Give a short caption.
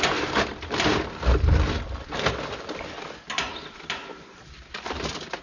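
Rummaging in a metal feed bin: rustling feed sacks, scraping and irregular knocks and clatters.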